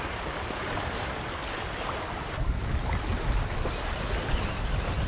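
Sea water washing and lapping with wind. About two and a half seconds in, wind rumble on the microphone gets heavier and a steady high-pitched whine starts.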